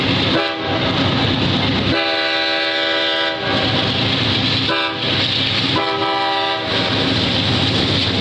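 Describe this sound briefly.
CSX coal train's locomotive horn sounding a string of about eight long and short blasts over the low rumble of the approaching train.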